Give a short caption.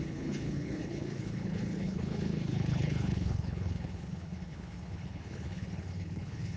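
Road traffic.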